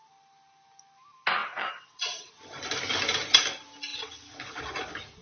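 A spoon stirring spices and softened onion in a stainless-steel pressure cooker pot, scraping and clinking irregularly against the pot as the spices fry. It starts about a second in, after a quiet moment, and is loudest about halfway through.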